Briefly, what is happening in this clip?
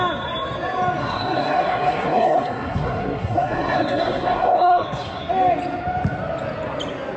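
Volleyball play on an indoor court: many short squeaks from sneakers on the hall floor, a few sharp smacks of the ball being struck, and players' voices calling, all echoing in a large sports hall.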